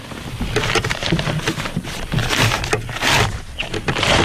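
Wind buffeting the microphone in gusts, mixed with close rustling and light knocks as a blanket is tucked around gear in a canoe.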